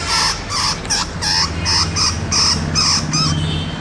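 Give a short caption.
Rat caught in a cage trap, squealing in distress.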